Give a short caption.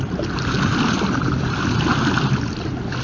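Paddle blades of a homemade pedal-driven kayak splashing through the water in a steady, repeating rhythm as the pedals turn, with wind buffeting the microphone.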